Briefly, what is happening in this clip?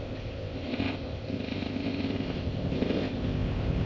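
KTM 450 XC-W single-cylinder four-stroke dirt bike engine running on the trail, its revs rising and falling as the throttle is worked.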